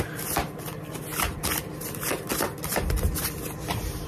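A deck of tarot cards being shuffled by hand: a quiet series of short, irregular clicks and rustles as the cards slap together.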